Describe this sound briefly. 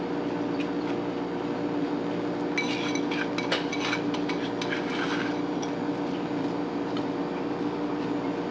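Silicone spatula scraping and tapping against a small glass bowl as sugar is shaken out over blackberries, in two spells of light clinks and scrapes, over a steady hum.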